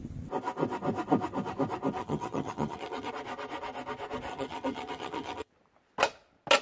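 Hand saw cutting through a log of firewood in fast, even strokes. The sawing stops suddenly about five and a half seconds in, and two sharp wooden knocks follow.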